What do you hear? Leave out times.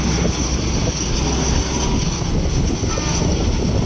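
Volvo EC210B excavator's rebuilt six-cylinder diesel engine running steadily under work.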